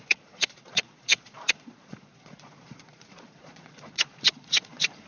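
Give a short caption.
Hoofbeats of a loose Belgian Warmblood horse trotting on an arena surface.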